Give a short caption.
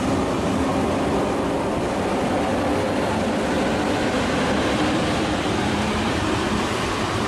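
A TER passenger train of Corail coaches rolling past close by, making a loud, steady rumble of wheels on rail.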